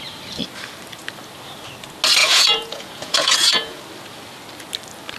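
Two short scrapes of a metal serving spoon against a stainless-steel bowl, about a second apart, the first leaving a brief metallic ring.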